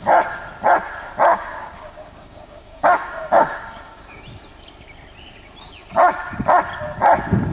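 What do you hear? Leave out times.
A German Shepherd barking: sharp, loud barks in quick groups of two to five.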